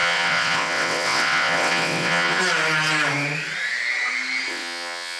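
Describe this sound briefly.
Small handheld power tool motor running.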